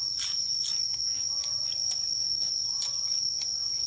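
Insects trilling in one steady, unbroken high-pitched tone. Over it, a string of short clicks and crunches of chewing on fresh greens comes every second or so.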